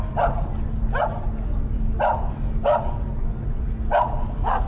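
A dog barking, seven short barks at uneven intervals, over a steady low hum.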